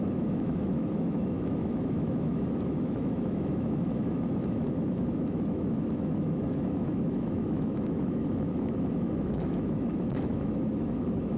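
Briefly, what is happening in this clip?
Airbus A320 jet engines at high power, heard from the cabin over the wing.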